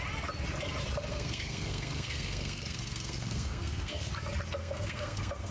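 Wooden pestle pounding and stirring in a large clay mortar: repeated knocks and clinks of wood and a spoon against the pot, over a steady low rumble.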